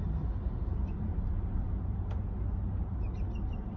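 Low steady rumble of a parked car running at idle, heard from inside the cabin, with one faint click about two seconds in.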